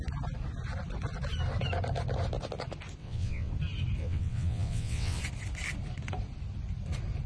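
Newborn puppies suckling at their mother's teats: rapid wet sucking and smacking clicks, busiest in the first few seconds, with a few brief high squeaks, over a low steady rumble.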